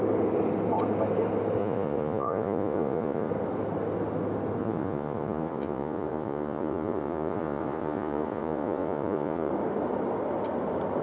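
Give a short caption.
Twin-engine jet airliner's engines running steadily at taxi power, an even continuous rumble.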